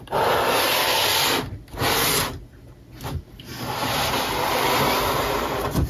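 A cardboard Hornby model-locomotive box being handled and turned round on a wooden desk: two short scraping rubs, then a longer, steadier rub of cardboard across the wood.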